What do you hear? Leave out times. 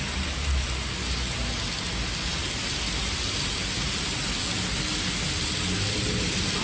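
N-scale model Shinkansen trains running on the layout track: a steady rolling hiss with a low motor hum underneath.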